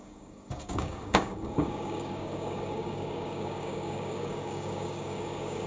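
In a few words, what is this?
rangehood fan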